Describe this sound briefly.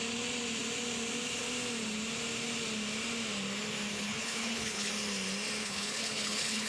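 Turbocharged diesel engine of an International pulling tractor at full throttle under load on the pull. The engine note climbs, with a high whine rising alongside it.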